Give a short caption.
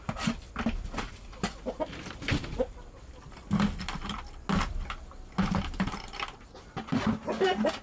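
Chickens calling.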